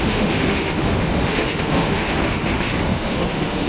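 Typhoon-force wind blowing with driving rain, a loud, steady rush that buffets the microphone.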